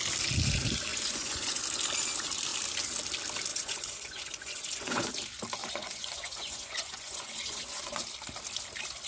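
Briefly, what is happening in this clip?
Tap water running and splashing into a plastic bucket of muddy toy vehicles as they are rinsed by hand.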